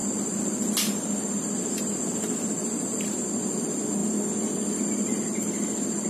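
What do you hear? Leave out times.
Steady high-pitched trilling of insects in the streamside vegetation, without a break.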